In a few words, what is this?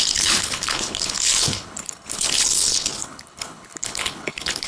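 card pack wrapper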